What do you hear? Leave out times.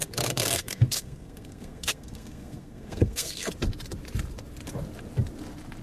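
Handling sounds inside a parked car as it is being taped up.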